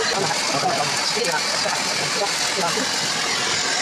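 People talking in the background, in short broken phrases, over a steady faint hum.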